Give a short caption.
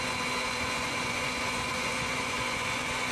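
Wood router spindle on a CNC machine running at full speed with a steady whine.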